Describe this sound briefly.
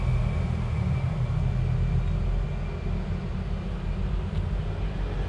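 A motor vehicle engine running close by.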